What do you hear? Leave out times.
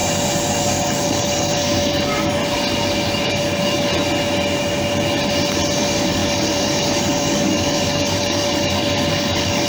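Train running along the track, heard from inside the front of the train.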